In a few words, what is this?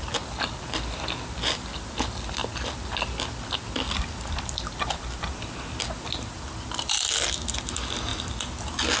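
chewing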